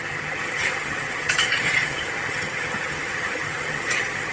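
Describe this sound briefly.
Steel ladle clinking against the pan and the rim of an aluminium pressure cooker as soaked green gram is scooped into the kurma.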